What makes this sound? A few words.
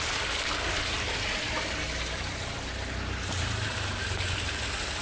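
water splashing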